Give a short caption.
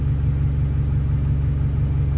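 Wright StreetLite single-deck bus's diesel engine heard from inside the saloon, idling steadily.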